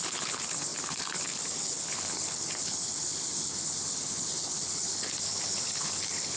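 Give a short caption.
A steady, high-pitched drone of insects.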